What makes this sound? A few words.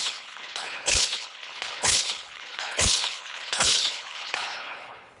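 rifle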